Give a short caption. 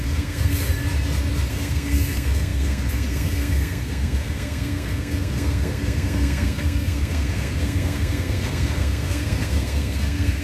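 Herzog ballast cars of a freight train rolling past: a steady rumble of steel wheels on the rails, with a constant hum and scattered clicks.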